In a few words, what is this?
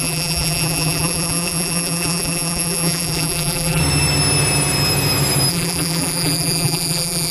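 washing machine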